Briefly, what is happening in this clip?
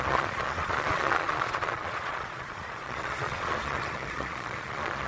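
Traffic and road noise heard while moving along a city road, with wind on the microphone.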